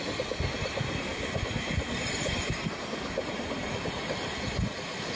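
Ffestiniog Railway narrow-gauge steam locomotive and its train running in the distance, a steady noise broken by irregular short low thumps, the strongest about four and a half seconds in.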